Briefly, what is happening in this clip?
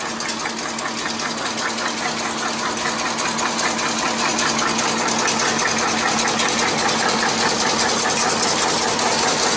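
Automatic chain-link fence weaving machine running, a fast, even mechanical rattle as it weaves wire into mesh.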